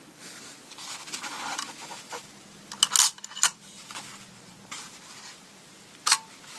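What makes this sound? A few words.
camera shutter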